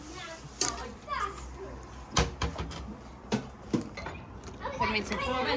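Indistinct voices in the room with a handful of sharp crunches close to the microphone: crispy rice scraped from the bottom of the pot being chewed.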